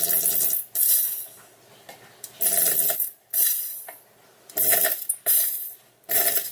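Plastic honey squeeze bottle held upside down and squeezed again and again, about seven short noisy bursts of half a second or so each. The bottle is nearly empty.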